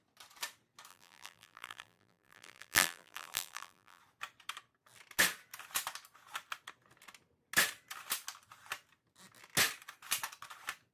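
Spring-powered Nerf Longshot with a Jet Blaster Omni kit firing Elite foam darts through a chronograph: five sharp shots about two seconds apart. Between the shots come quieter clacks as the bolt is worked to prime it again.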